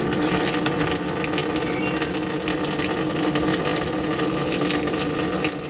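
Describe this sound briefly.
Garden hose running water onto a cutting board.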